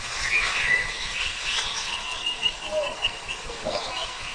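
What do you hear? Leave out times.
Several wild birds singing.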